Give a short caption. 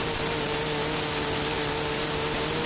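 Race quadcopter's brushless motors and propellers whining under a steady loud rushing hiss, the pitch sinking and rising with the throttle.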